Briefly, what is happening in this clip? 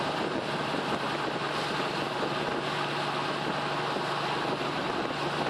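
A boat's engine running steadily with a constant low hum, under a steady rush of water and wind.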